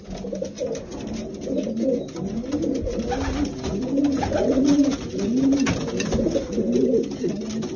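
Several racing pigeons cooing, their low rising-and-falling coos repeating and overlapping, with scattered light clicks.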